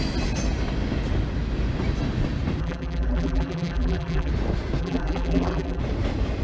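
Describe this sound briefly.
Freight cars of a mixed freight train rolling past close by: a steady loud rumble of steel wheels on the rails, with a constant clatter of wheels over the rail joints.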